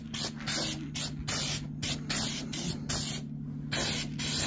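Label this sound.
spray can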